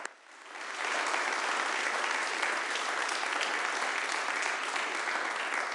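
A few single hand claps close to the microphone. Then, about half a second in, a congregation joins in with steady applause that dies away near the end.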